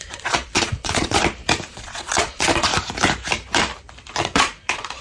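Tarot cards handled and laid out on a desktop: a run of short, irregular flicks and taps.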